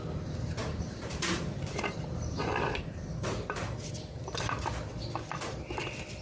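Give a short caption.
Scattered clicks and knocks of metal and plastic parts being handled and fitted together as the gear head of a handheld electric cutter is seated onto its motor housing.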